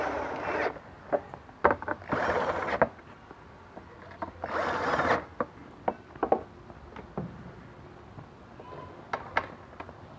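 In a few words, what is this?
cordless drill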